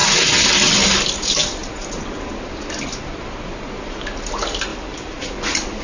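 Water from a wall-mounted bib tap pouring into a plastic bucket, the tap being tested after a washer change; the flow is shut off about a second in. A few light clicks follow as the tap is handled with a metal tool.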